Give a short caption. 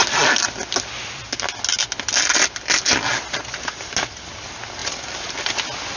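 Fabric rustling and crinkling in two bursts of movement.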